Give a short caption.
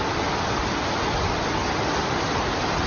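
Heavy rain and floodwater rushing down a street in a steady, even wash of noise.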